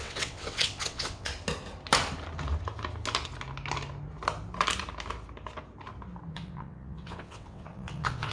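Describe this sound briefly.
Plastic packets of glacé cherries crinkling as they are shaken out, with many quick sharp clicks of cherries and packet against a stainless steel saucepan of dried fruit.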